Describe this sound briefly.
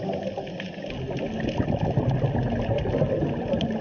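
Underwater ambience recorded by a camera below the surface: a steady, muffled rush of water noise with a faint crackle.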